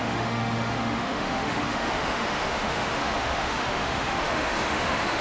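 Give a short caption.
Steady outdoor background noise, an even wash like distant traffic or running water.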